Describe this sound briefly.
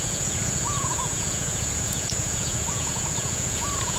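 A steady high-pitched insect drone.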